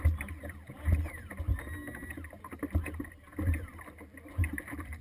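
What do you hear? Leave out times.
Water lapping and slapping against the hull of a tunnel-hull race boat sitting on the water, heard as irregular low thumps.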